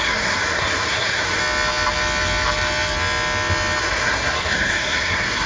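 Corded electric dog clippers running with a steady buzz as they trim a poodle's curly coat near the ear.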